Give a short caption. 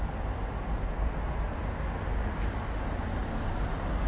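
Road traffic on a city street: a vehicle passes.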